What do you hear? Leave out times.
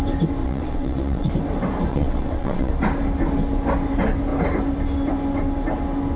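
Passenger train running at speed, heard from on board: a steady rumble with a constant hum and scattered clicks of the wheels over the rail joints.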